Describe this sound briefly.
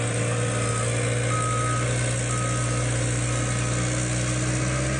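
Caterpillar skid-steer loader's diesel engine running under load, its pitch shifting a couple of times as it works the slope.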